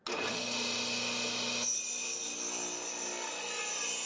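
Radial arm saw with a thin fret-slotting blade running and cutting the nut slot across an ebony guitar fretboard. It starts suddenly just after the start and turns hissier about halfway through as the cut goes on.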